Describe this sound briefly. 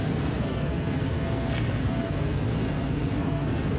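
Steady hum and rumble of Taipei Metro BT370 trains (Bombardier rubber-tyred people-movers) at the platform, with a faint whine that comes and goes.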